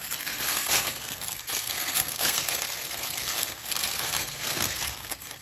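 Tissue paper crinkling and rustling in the hands as a ribbon is worked off a wrapped gift, a continuous run of small crackles.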